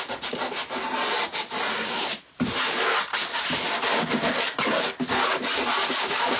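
Fingers rubbing a silkscreen transfer down onto a fabric-covered burlap board: a quick run of rubbing strokes, several a second, with a short break about two seconds in. This is the transfer being pressed down firmly so that the chalk paste prints sharp.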